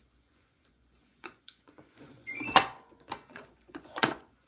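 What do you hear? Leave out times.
Electric pressure rice cooker being opened: latch clicks and clacks of the lid.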